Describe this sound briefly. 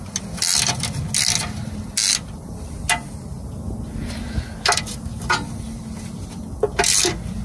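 Hand socket ratchet clicking in short, irregular bursts as the oil pan bolts on a Jeep Cherokee XJ are broken loose and backed out, over a faint steady low hum.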